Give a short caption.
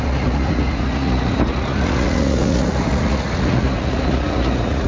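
ATV engines running hard off-road, with a steady low rumble and the pitch rising and falling several times as the throttle is worked.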